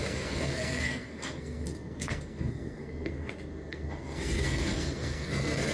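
Utility knife drawn along a metal straightedge, slicing through aluminium-foil-faced asphalt sound-deadening mat with a rasping scrape, in two strokes. The mat is cut from the asphalt side, so the blade has to be forced through the foil. A few sharp clicks come between the strokes, the loudest about two seconds in.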